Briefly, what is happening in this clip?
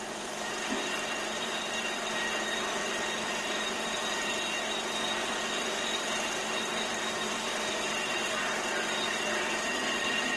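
Steady mechanical whir with a thin high whine over it, slowly getting louder: the machinery of a missile launch pad's service tower being driven back from an Atlas missile.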